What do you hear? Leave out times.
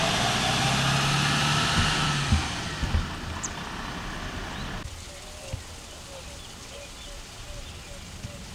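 A motor vehicle driving past.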